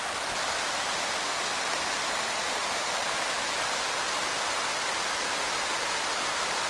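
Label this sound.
water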